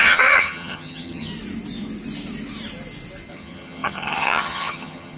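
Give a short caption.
Blue-and-gold macaws calling.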